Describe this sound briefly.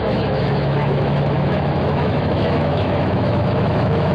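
Loud, steady engine and road drone heard from inside a coach at motorway speed.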